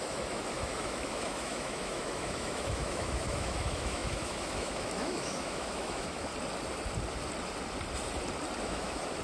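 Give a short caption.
Potomac River current rushing steadily as an even water noise, with scattered low rumbles.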